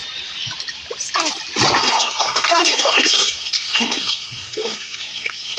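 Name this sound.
water splashing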